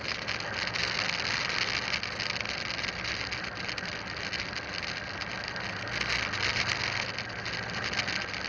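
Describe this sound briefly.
A motorbike engine running steadily while riding, a constant low hum under an even hiss of wind and road noise.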